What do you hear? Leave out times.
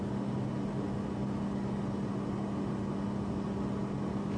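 Room tone: a steady low hum over faint hiss.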